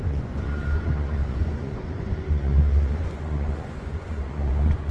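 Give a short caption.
Outdoor harbour ambience dominated by an uneven low rumble, with a light hiss over it.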